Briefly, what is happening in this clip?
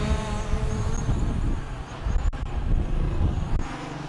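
Small folding quadcopter drone's motors spinning up for take-off.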